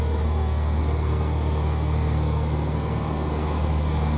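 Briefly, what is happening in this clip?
Piper Aztec's twin piston engines and propellers droning steadily on landing approach, heard inside the cabin: a deep, even engine hum layered with air-rush hiss.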